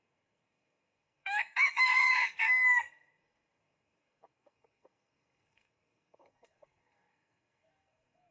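Decoy junglefowl rooster crowing once, about one and a half seconds in: a crow of several syllables lasting under two seconds, ending on a held note. A few faint clicks follow.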